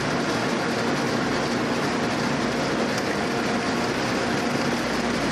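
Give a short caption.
Factory machinery, a bank of bobbin-winding machines winding plastic tape, running with a steady, loud mechanical noise and a faint low hum.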